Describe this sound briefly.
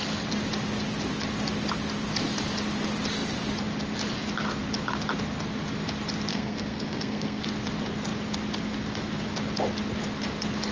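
Hoary bat chewing a mealworm.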